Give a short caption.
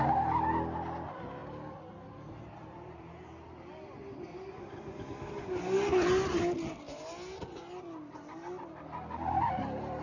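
Cars doing donuts in turn: engines revving up and down over and over while the rear tyres squeal and skid.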